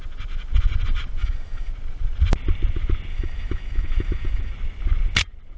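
Wind buffeting a helmet-mounted action camera's microphone as a mountain bike rolls fast over a dirt trail, with a run of small rattles and two sharp clicks, about two and a half and five and a half seconds in.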